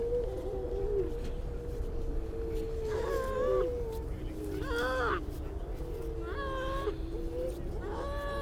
Unnamed Road, Louth, UK - grey seals soundscape ...
grey seal soundscape ... mainly females and pups ... parabolic ... bird calls from ... mipit ... skylark ... pied wagtail ... curlew ... crow ... all sorts of background noise ...
England, United Kingdom, 3 December 2019